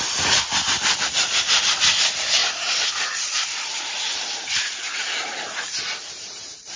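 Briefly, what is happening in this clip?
Compressed-air blow gun hissing as it blasts dirt and carbon off an old Husqvarna two-stroke chainsaw's body. The hiss starts abruptly, swells and falls as the nozzle moves, and breaks off briefly a few times.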